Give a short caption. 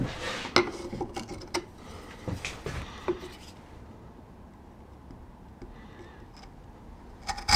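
Scattered sharp knocks and taps of wood and hand tools being handled on a workbench, with a few short scraping strokes in between.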